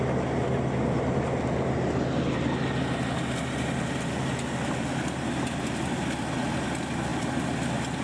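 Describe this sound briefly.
Rice combine harvesters running steadily while cutting and threshing rice, a continuous machine drone.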